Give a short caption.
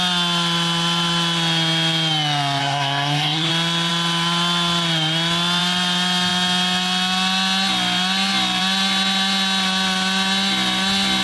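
Husqvarna 445 two-stroke chainsaw running at full throttle, its chain cutting through a thick log.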